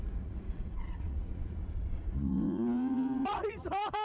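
Wind and riding noise on a moving Yamaha sport motorcycle, a steady low rumble. About two and a half seconds in, a drawn-out call rises in pitch and then holds for about a second.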